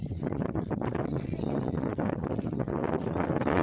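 Wind buffeting the phone's microphone: a loud, steady rumble broken by irregular gusty thumps.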